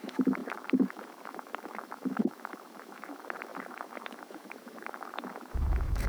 Kanaleneiland, Utrecht, The Netherlands - Hydro & seagull
hydrophones & stereo microphone